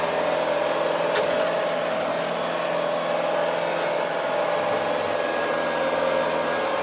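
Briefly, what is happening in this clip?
MZ775 tractor's engine and drivetrain running steadily, heard from inside the cab.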